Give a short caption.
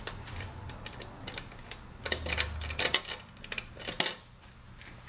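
Screw and nut being worked loose from a motorcycle's chrome passing-lamp mount with a Phillips screwdriver.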